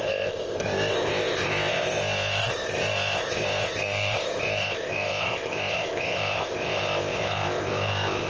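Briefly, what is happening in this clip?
A large two-stroke gas chainsaw cutting into a thick tree trunk.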